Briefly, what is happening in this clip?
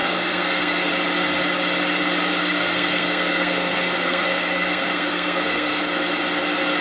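Steady hiss with a faint electrical hum and buzz, unchanging throughout: the background noise of a VHS tape playing over a silent stretch of its soundtrack.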